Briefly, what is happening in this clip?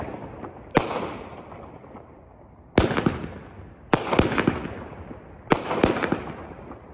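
A 36-shot, 200 gram consumer firework cake (Great Grizzly Battle of Colors) firing shot after shot.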